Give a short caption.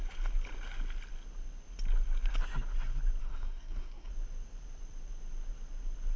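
A landed musky thrashing and splashing in shallow water and wet mud at the water's edge, in two spells of slaps and splashes.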